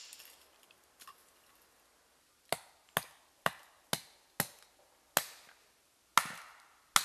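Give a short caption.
A hatchet chopping and splitting wood on a stump.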